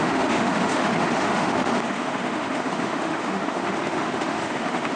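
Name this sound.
boiling stew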